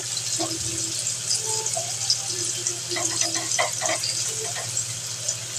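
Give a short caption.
Chicken pieces deep-frying in a wok of hot oil: a steady sizzle with scattered pops and crackles, and a plastic spatula scraping and knocking against the wok as the pieces are turned. A low steady hum runs underneath.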